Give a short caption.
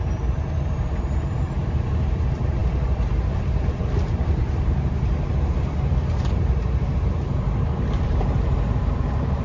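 Diesel engine of a loaded semi truck running steadily, heard from inside the cab as a low drone with road noise, plus a few faint clicks.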